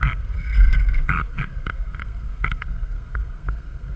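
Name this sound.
wind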